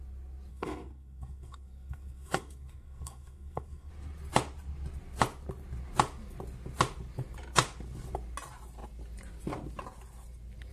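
Chef's knife dicing peeled raw potatoes on a plastic cutting board, each cut ending in a sharp knock of the blade on the board. In the middle the knocks come in an even run, a little under a second apart.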